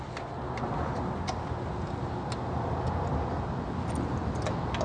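Scattered sharp metallic clicks from a hand ratchet and socket extension turning a thermostat-housing bolt, about seven in all at uneven intervals, over a steady low background rumble.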